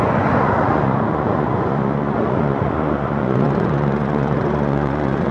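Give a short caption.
Motorcycle engine running while riding in traffic, its pitch rising and falling with the throttle several times, over a steady rush of wind and road noise.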